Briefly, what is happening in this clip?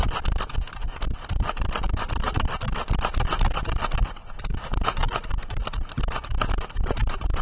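Heavy wind buffeting and jolting on a camera mounted on a moving horse, with the ridden horse's hoofbeats on the path.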